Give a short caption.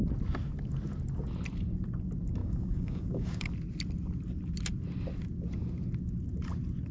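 Steady low rumble of wind and water around a fishing kayak, with scattered light clicks and knocks from the rod, reel and hull.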